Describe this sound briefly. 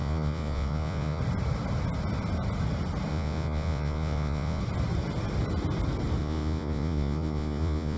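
Steady low rushing roar of river water pouring over the inflatable dam, running evenly with no distinct splashes or knocks.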